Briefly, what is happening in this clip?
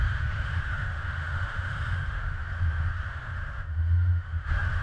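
Wind buffeting a GoPro camera's microphone while skiing downhill, a steady rumble, over the hiss of skis sliding on snow.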